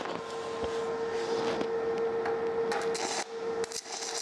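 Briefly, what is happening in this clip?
Stick-welding arc from a 7018 rod on half-inch steel plate.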